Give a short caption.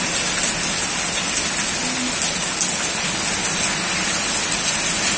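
Hard rain falling steadily on leafy trees: an even hiss with scattered drop ticks.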